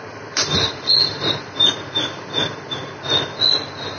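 A sharp click, then a steady run of short high-pitched chirping squeaks, evenly spaced at about two or three a second.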